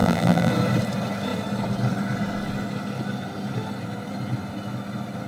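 Steady rushing noise with a low hum from a single-tube ECC85 super-regenerative FM receiver tuned off-station, with no broadcast coming through, as its trimmer capacitor is adjusted. It slowly grows quieter.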